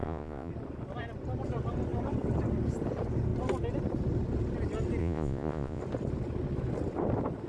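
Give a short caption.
Bus engine and road noise, with passengers' voices over it, as the bus moves.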